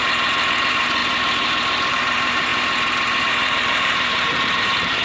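Caterpillar 950H wheel loader's six-cylinder C7 diesel engine idling steadily, with a steady high whine over it. The engine is running with a misfire that the mechanic puts down to a faulty injector, flagged by an injector error code.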